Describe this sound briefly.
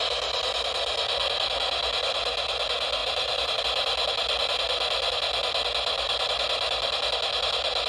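SB-7 spirit box sweeping through radio stations, giving a steady hiss of radio static from its speaker.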